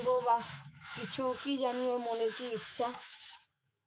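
Hard scrubbing on a stained kitchen basin, giving a rasping, stroke-by-stroke rub with squeaky, wavering tones over it. It stops abruptly about three and a half seconds in.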